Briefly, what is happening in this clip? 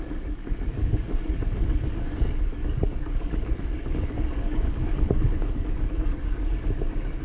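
Trail motorcycle engine running while riding an off-road dirt track, with low rumble underneath.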